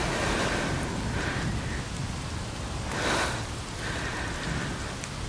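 Steady rain falling, an even hiss close on the microphone, with a brief louder rush about three seconds in.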